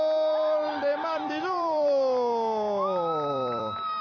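A Spanish-language football commentator's drawn-out goal cry, one long held 'gooool' that slides steadily down in pitch from about a second in. A second, higher held voice comes in near the end.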